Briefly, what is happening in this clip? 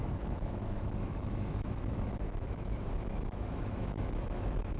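TVS Apache RTR 200 4V single-cylinder motorcycle ridden at highway speed, easing from about 92 to 86 km/h: steady rush of wind over the microphone mixed with the engine running.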